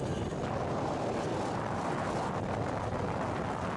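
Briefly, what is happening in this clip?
Wind rushing over the microphone in an open-top convertible on the move, with road noise from the car.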